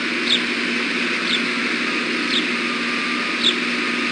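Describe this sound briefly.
Steady hum of distant road traffic and machinery picked up by the nest-cam microphone.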